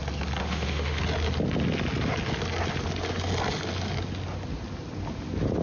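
Outdoor background noise with wind on the microphone and handling rustle from a handheld camera, with a few short steps on gravel near the end.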